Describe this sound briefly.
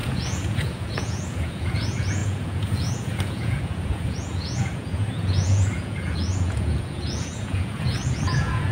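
A small bird calling.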